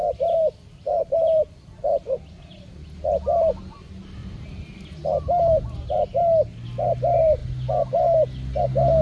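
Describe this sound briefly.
Spotted doves cooing.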